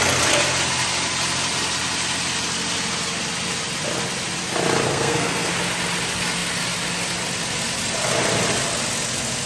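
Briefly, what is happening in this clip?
Electric coconut-husk chipping machine running, its 5 HP motor humming steadily.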